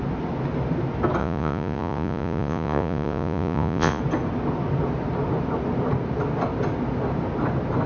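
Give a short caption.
Steady low mechanical hum and rumble of workshop machinery or a fan.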